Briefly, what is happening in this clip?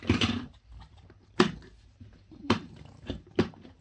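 French bulldog eating dry kibble from a stainless steel bowl.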